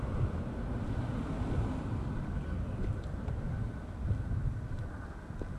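Wind buffeting a body-worn action camera's microphone: a steady, gusting low rumble.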